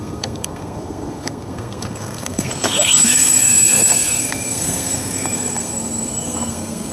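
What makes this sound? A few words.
electric motor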